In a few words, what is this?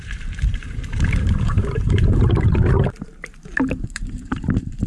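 underwater noise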